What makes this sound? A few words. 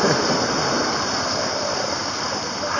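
water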